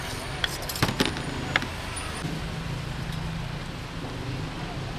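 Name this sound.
street traffic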